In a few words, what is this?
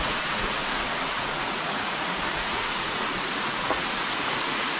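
waterfall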